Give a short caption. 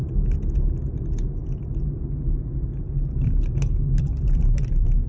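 Car cabin noise while driving: a steady low engine and tyre rumble, with many small clicks and light rattling inside the car.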